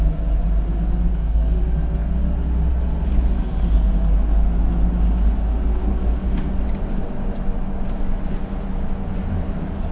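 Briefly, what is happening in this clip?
Autosan M12LF CNG city bus heard from the driver's cab while driving: a loud low engine and road rumble.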